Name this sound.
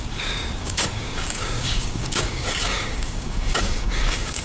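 shovel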